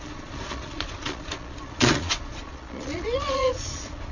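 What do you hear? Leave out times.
Adhesive silk-screen transfer being peeled up off a freshly pasted board: a few light clicks and crackles.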